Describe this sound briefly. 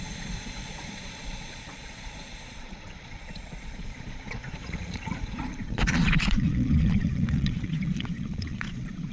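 Scuba diver breathing through a regulator underwater: three hissing inhalations, alternating with two loud, low, bubbling gushes of exhaled air.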